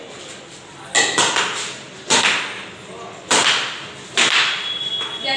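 Badminton racket strings, strung at 24 lb, striking a nylon shuttlecock four times about a second apart, each hit a sharp crack with a short ringing tail.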